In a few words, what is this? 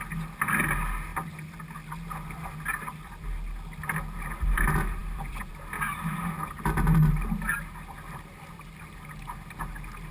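water splashing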